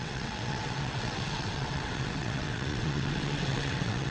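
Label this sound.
aircraft engine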